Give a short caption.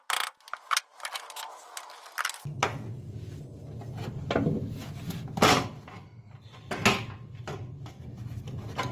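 Irregular metallic clinks, clicks and knocks of hand tools and hardware being worked on a pickup's fuel tank while its fuel sending unit is unfastened and worked loose.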